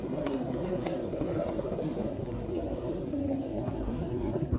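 Skateboard wheels rolling fast on an asphalt road, a steady dense rumble with a few sharp clicks, and wind on the microphone.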